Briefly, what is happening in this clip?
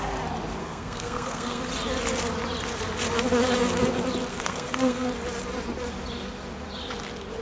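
Many honeybees buzzing at close range: a continuous hum of several overlapping pitches that waver as individual bees move and fly.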